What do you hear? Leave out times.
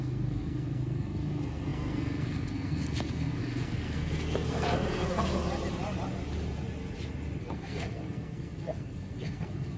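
Market ambience dominated by a motor vehicle engine running steadily nearby, a low rumble, with background voices and a few sharp clicks.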